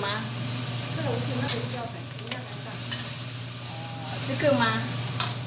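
Food frying in a wok over a gas burner, with a steady sizzle, while a metal spatula stirs and scrapes the pan, clicking against the wok a few times.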